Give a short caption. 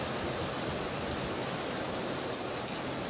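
Steady outdoor background hiss.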